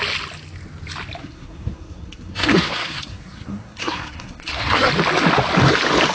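A hooked gar thrashing and splashing at the surface as it is reeled in to the bank: a sharp splash at the start, another near two and a half seconds in, then a longer run of splashing over the last two seconds.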